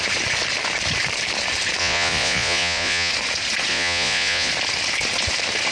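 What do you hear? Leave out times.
Wet snow pattering on a moving car: a steady hiss with many scattered soft ticks and a few sharper clicks.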